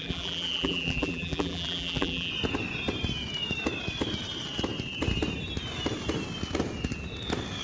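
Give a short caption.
Fireworks display: a dense, continuous barrage of bangs and crackles, over which whistles keep sounding one after another, each falling in pitch.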